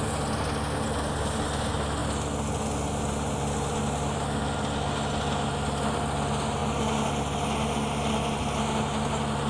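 Rice combine harvester running steadily as it cuts standing rice: a constant engine hum that holds the same pitch and loudness throughout.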